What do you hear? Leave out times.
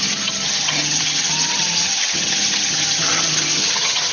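Steak sizzling in a hot cast-iron skillet, a dense steady frying hiss.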